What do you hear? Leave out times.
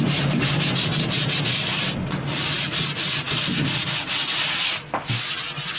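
Sanding block rubbed by hand over dried primer on a piece of furniture: fast, scratchy back-and-forth strokes in runs broken by a few brief pauses. This is the scuff-sanding of the primer coat before painting.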